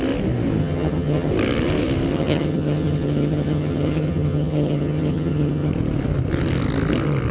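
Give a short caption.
Motocross bike engine heard from on board, revving up and dropping back again and again as the rider accelerates, shifts and slows around the track.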